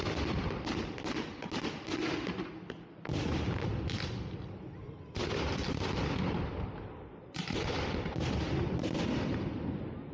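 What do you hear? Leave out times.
Fireworks display.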